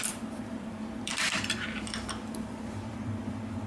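Two brief, light clatters of small hard objects on a work surface: one right at the start and a louder one about one and a half seconds in. These are phone parts and a metal tool being set down and picked up during a phone teardown.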